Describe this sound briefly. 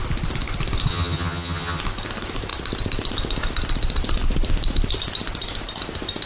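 Fast, close-miked ASMR trigger sounds.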